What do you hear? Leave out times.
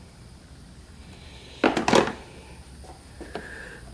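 Irregular hard plastic clicks, taps and knocks as the Yamaha R6's air filter and plastic airbox housing are handled and pressed into place over the intake boots.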